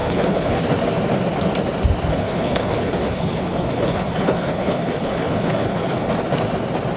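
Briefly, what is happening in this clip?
Steady rain on a ute's roof and windscreen, heard from inside the cab.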